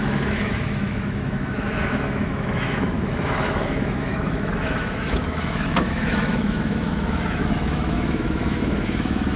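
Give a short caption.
2009 Lexus IS250's 2.5-litre V6 idling steadily.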